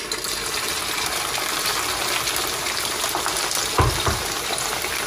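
Sliced bitter gourd dropped into hot oil in a frying pan, setting off a sudden burst of sizzling with many small crackles that carries on steadily as the pieces fry. About three and a half seconds in, a single low thump.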